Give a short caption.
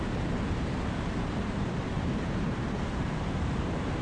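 Steady noise of a car driving through a road tunnel, its engine and tyre noise running unbroken and even throughout.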